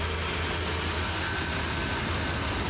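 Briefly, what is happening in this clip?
New Holland T7 tractor's diesel engine running steadily under load as it pulls a trailer of cut sugarcane, a loud continuous low drone.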